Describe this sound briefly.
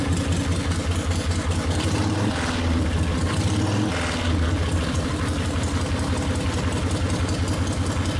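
Stroked 74 cubic inch Harley-Davidson V-twin running through Chattanooga Scrambler twin-stack exhaust pipes.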